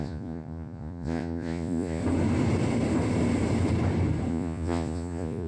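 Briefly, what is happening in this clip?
Hotpoint tumble dryer running.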